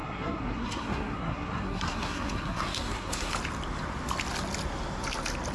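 Hooked fish thrashing at the surface beside a small aluminium boat: water splashing and sloshing in quick irregular crackles that grow busier from about one and a half seconds in, over a steady low background rumble.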